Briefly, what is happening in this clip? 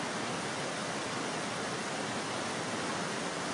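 Waterfalls rushing steadily over rock cliffs.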